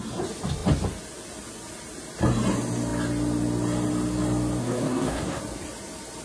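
Omelet mix sizzling and steaming inside a closed Red Copper 5 Minute Chef electric meal maker, a steady hiss. A low hum comes in about two seconds in and stops about three seconds later.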